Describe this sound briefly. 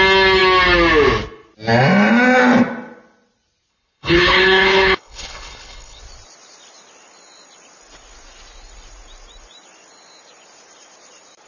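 Cows mooing.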